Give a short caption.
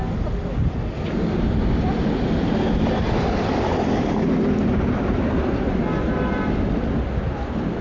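City street ambience: a steady rumble of road traffic with passers-by talking now and then.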